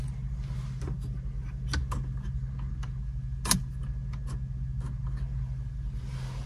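Corvette V8 with an upgraded exhaust idling, a steady low drone heard from inside the cabin. A few sharp clicks sound over it, the loudest about three seconds in.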